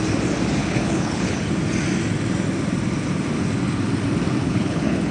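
Several go-kart engines running at speed on the track, a steady drone.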